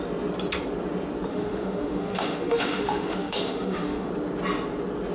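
A metal spoon clinking and scraping against a stainless steel mixing bowl while scooping buttered cookie crumbs into small springform pans: about six light, separate taps, over a steady low hum.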